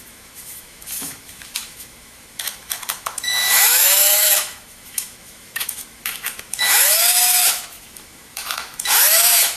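Cordless drill-driver driving screws into a wooden hub in three short runs, its motor whine rising in pitch as each run starts. Light clicks and taps from the parts being handled come before and between the runs.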